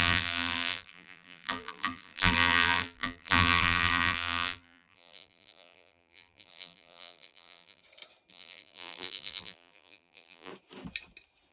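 Cordless driver running in three short bursts, backing bolts out of a jet ski engine. It is followed by light scattered clicks and clinks of bolts and metal parts being handled.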